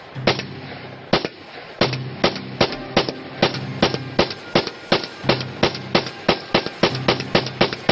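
Semi-automatic 300 Blackout AR pistol with an 8-inch upper, firing about two dozen quick shots. The pace quickens from about one shot a second to three or four a second.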